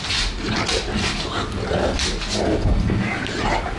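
Neapolitan mastiffs play-wrestling, making a string of short, irregular dog vocal noises.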